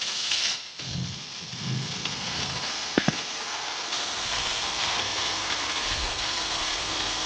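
Corded electric angle grinder working on the steel of an empty helium tank: a loud, steady, harsh hiss of the spinning disc on metal. It dips briefly about half a second in and has two sharp clicks near the middle.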